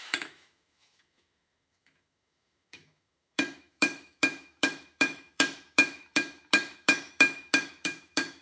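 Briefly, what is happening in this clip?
Hand hammer striking red-hot steel held in tongs on an anvil.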